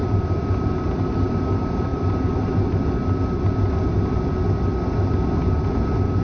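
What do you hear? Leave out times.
Steady vehicle driving noise heard from a moving vehicle: engine and road rumble, with a thin, steady high-pitched whine over it.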